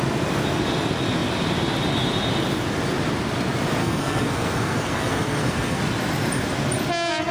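Steady low rumble of an approaching diesel locomotive mixed with street traffic. Near the end a horn sounds two short blasts on one steady tone.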